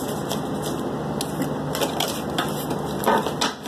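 A tarot deck being shuffled by hand: soft, scattered card clicks and riffles, with two sharper snaps near the end.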